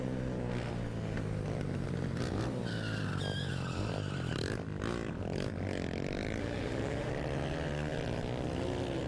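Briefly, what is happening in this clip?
Motorcycle engine running under load on the move, its pitch climbing as it accelerates.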